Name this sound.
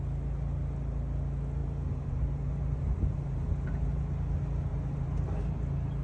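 engine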